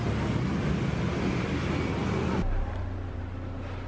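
Loud, steady street traffic noise. About two and a half seconds in it cuts off abruptly to a quieter, steady low hum.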